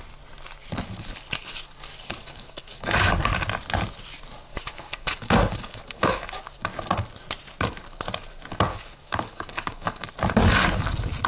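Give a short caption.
Purple reformed gym chalk crunching and crumbling in the hands: chunks and powder sifted through the fingers and dropped onto a pile, giving many sharp crackles and clicks, with a few heavier dull thuds as larger pieces fall or are crushed.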